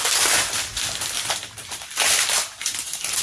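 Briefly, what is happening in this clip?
Small plastic bags of diamond painting drills being handled and sorted, the plastic crinkling in irregular rustles.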